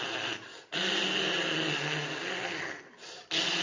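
Loud, harsh hissing with a throaty growl under it, done in imitation of a vampire. It comes in long breaths of about two seconds with short pauses between them.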